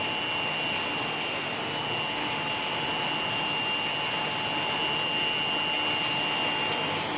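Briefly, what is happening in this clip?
Induction forging furnace running: a steady high-pitched whine over loud machine noise.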